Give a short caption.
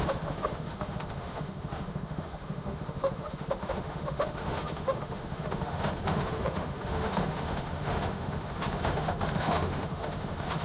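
Ride-on miniature railroad locomotive running along the track: a steady low engine drone with irregular clicks and knocks.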